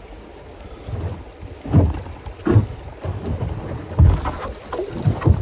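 A canoe in very shallow water, with about six dull knocks and thuds against the hull at uneven intervals from about one and a half seconds in, over a light hiss of moving water and wind.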